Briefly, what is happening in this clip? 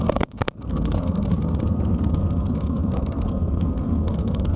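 Steady low rumble of wind buffeting a bike-mounted camera's microphone, mixed with mountain bike tyres rolling over a dirt road, with a few brief knocks from bumps along the way.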